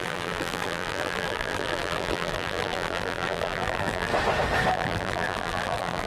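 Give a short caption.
Narrow-gauge steam train passing with freight cars, the wheels clicking over rail joints under the locomotive's working exhaust.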